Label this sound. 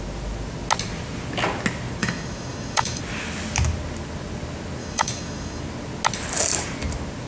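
computer mouse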